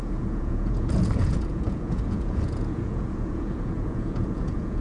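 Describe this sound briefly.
Car driving on city streets: a steady low rumble of engine and tyre road noise.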